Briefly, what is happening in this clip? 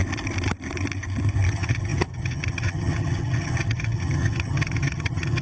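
Wind buffeting a bike-mounted GoPro's microphone during a mountain bike ride on a dirt trail, a loud steady low rumble with an occasional knock from the bike over the ground.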